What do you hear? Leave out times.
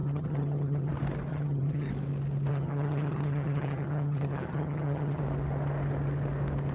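Jet ski engine running at a steady cruising pitch, with wind on the microphone.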